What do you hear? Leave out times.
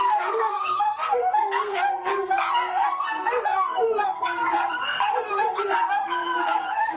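A pack of dogs, a mastiff among them, howling together in chorus: long wavering howls at several pitches overlap, broken by quick yips and barks from the smaller dogs.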